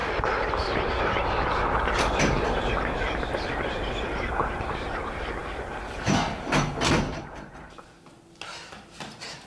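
A scramble to flee in the dark. A sharp bang opens it, followed by a long loud rush of hurried movement and jostling. About six seconds in come three loud bangs, and then short breathy puffs of panting.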